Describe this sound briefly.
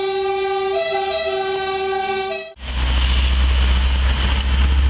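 Emergency-vehicle two-tone siren that fades in and grows louder, its upper note switching back and forth unevenly over a steady lower note.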